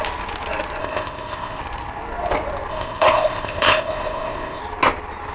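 Metal spatula scraping and clinking against a non-stick frying pan as cooked semolina cakes are lifted out, with four separate sharp clinks spread over the seconds, the loudest about midway.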